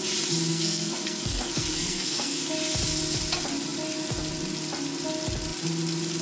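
Food sizzling in a hot steel wok over a gas flame, with a wooden spatula stirring and scraping it in several short strokes.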